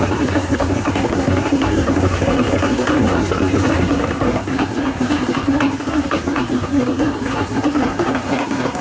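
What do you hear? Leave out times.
A motor running steadily, with a constant hum and a rattling texture.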